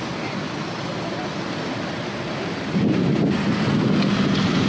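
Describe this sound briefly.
Steady rushing roar of heavy storm surf and wind.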